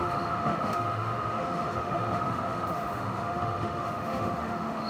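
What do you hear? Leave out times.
Tram running along the street, heard from inside the passenger cabin: a steady high whine over running rumble.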